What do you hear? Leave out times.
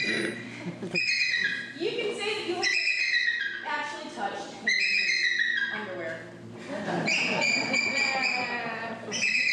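Bald eagle calling: high-pitched whistled chirps in repeated runs that fall slightly in pitch, over people talking.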